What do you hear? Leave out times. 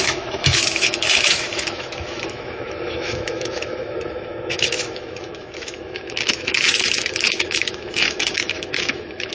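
Electric coffee machine brewing, with irregular bursts of hissing and rapid rattling sputter over a steady low hum.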